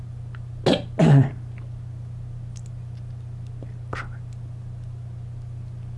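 A person clearing their throat: a short sharp burst about a second in, followed at once by a longer one. A faint brief sound comes about three seconds later, over a steady low hum.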